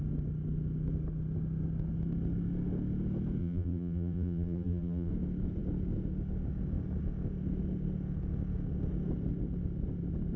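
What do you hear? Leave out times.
Ducati Panigale motorcycle engine running at a steady cruise, with heavy wind rush on the microphone.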